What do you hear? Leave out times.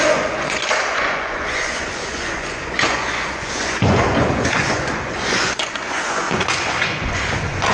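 Ice hockey skates scraping and carving on the ice, with sharp clacks of sticks and puck scattered throughout and echoing in a large rink.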